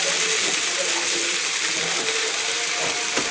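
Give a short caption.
Grated raw potato frying in a hot cast-iron skillet: a steady hiss.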